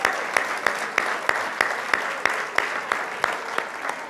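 A man clapping steadily, about three sharp claps a second close to the microphone, over the general applause of an audience.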